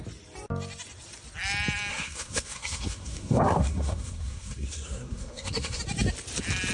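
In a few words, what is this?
animal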